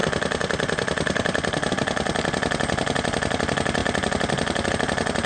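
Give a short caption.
Sai Hu SH-02 flame-licker vacuum engine running fast, with a rapid, steady clatter from its valve gear and flywheels, running as delivered with no timing or other adjustments.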